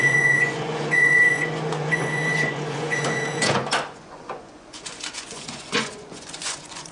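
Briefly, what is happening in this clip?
Microwave oven running with a steady hum.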